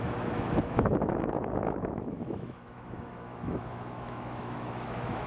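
Nordyne air-conditioner condensing units running: a steady compressor hum under the fan's rush of air, with wind on the microphone. A few knocks sound in the first half, and the sound drops a little about halfway through.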